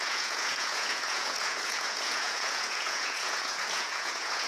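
Audience in a hall applauding steadily, a dense patter of many hands clapping.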